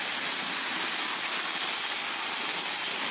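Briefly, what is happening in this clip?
BAE Hawk T1 jets taxiing past, their Rolls-Royce Turbomeca Adour turbofan engines running at taxi power: a steady high-pitched jet whine over a rushing hiss.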